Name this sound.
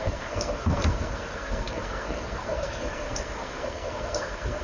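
mouse click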